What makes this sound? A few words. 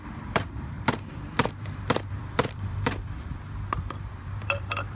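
hammer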